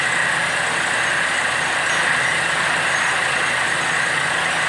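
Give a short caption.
Truck-mounted borewell drilling rig running steadily while drilling. The engine and compressor drone, and compressed air blasts water and cuttings up out of the bore, giving a loud, unbroken hiss.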